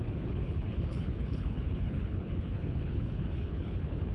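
Wind buffeting the microphone outdoors: a steady, fluttering low rumble with a few faint ticks about a second in.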